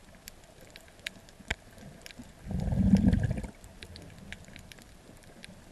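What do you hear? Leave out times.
Muffled sound picked up by a camera held underwater while snorkeling.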